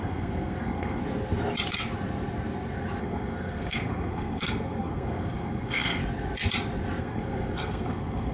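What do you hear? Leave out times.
Steel double-pointed knitting needles clicking and tapping against one another as the sock on them is handled. The clicks are sharp and scattered over a quiet background.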